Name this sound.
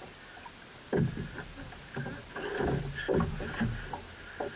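boat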